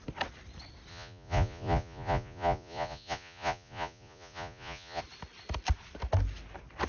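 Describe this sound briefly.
Dry leaf litter and twigs crackling and crunching underfoot on a forest floor, in irregular clusters of sharp snaps.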